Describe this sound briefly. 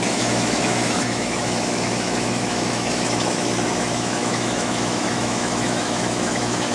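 Aquarium pump humming steadily over a hiss of moving water, with one sharp knock late on.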